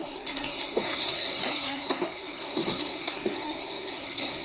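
Chicken pieces in spiced oil sizzling steadily in a nonstick pan while a spatula stirs and turns them, with scattered light clicks and scrapes of the spatula against the pan.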